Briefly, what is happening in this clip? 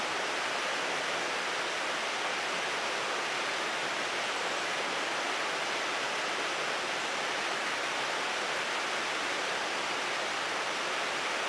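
Shallow river water rushing steadily over rocks and riffles, a continuous even hiss.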